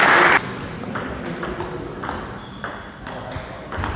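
Table tennis ball clicking off bats and the table in a rally, a sharp tap every few tenths of a second. Before that, a loud rushing noise cuts off abruptly about half a second in.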